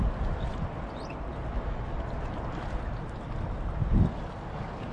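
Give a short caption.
Wind gusting across an action camera's microphone, a rough, uneven low rumble, with a few short knocks from handling the rod and camera.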